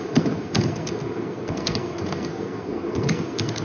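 Computer keyboard being typed on: quick clicking keystrokes in several short bursts with brief pauses between them.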